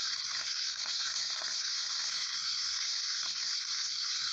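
Pieces of traíra fish frying in hot oil in a skillet over a wood fire, sizzling steadily with small crackles.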